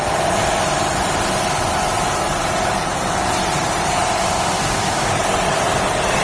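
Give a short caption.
Double-station automatic metal polishing machine running: a steady whirring hum from its motors, with a steady whine in it.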